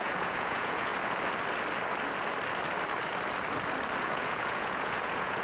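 Studio audience applauding with steady, even clapping.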